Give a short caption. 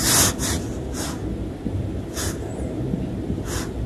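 Fine-tip Sharpie pen drawing on paper: a run of short scratchy strokes and taps as it traces squiggly lines, over a steady low hum.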